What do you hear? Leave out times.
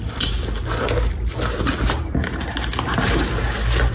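Bubble wrap rustling and crinkling as hands smooth it down and peel it back.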